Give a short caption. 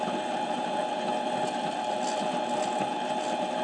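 Harbor Freight mini lathe running steadily, its motor and gear train giving a constant whine as it turns a light cut on a camshaft journal sleeve.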